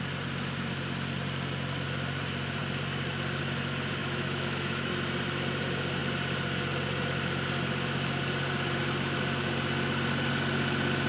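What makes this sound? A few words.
tractor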